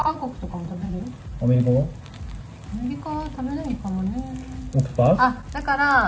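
Casual Japanese conversation in short spoken phrases, over the faint sizzle of takoyaki frying in oil in a takoyaki pan.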